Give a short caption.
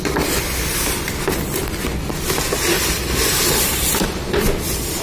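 Cardboard toy box being opened by hand: scattered rustles, scrapes and small knocks of the cardboard flaps and the plastic display window.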